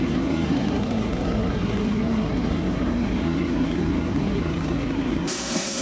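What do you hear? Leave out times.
Tractor engine running steadily at low speed.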